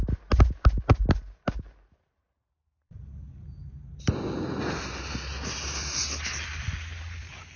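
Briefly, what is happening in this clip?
Firecrackers going off: a hiss.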